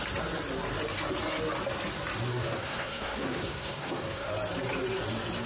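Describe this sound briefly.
A steady rushing noise, with scattered light knocks and scrapes as a white-bellied caique wrestles a cardboard paper towel tube on the countertop.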